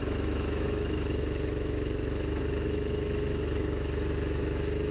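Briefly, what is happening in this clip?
Honda GX160 single-cylinder four-stroke engine running steadily under electrical load, driving a generator.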